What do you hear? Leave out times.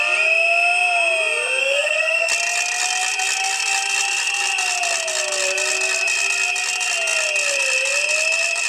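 Wailing siren.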